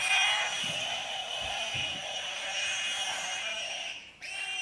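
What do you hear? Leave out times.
A warthog's distress squeals as a lion drags it from its burrow.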